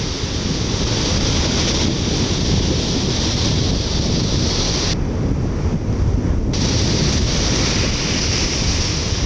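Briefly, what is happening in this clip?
Ocean surf breaking and washing onto the beach in a steady loud rush, mixed with wind buffeting the microphone.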